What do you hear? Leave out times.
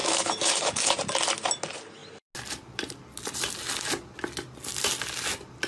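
Hands squishing slime. First a soft green slime gives sticky clicks and pops.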